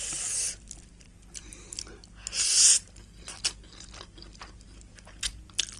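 Close-up mouth sounds of eating Samyang Buldak spicy instant noodles: a slurp at the start and a louder one about two and a half seconds in, then wet chewing with short clicks and smacks.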